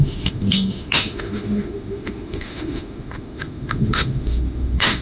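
Sharp plastic clicks and snaps from a Ford remote key fob's casing being handled and its halves snapped together, a handful of clicks with the loudest about a second in and another near the end.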